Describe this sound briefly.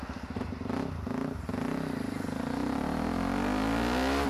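Yamaha WR155R's single-cylinder engine, heard through an action camera's built-in microphone.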